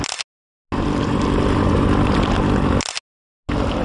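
Steady splashing of swimmers kicking in the water, mixed with wind on the microphone. The sound cuts to dead silence twice for about half a second.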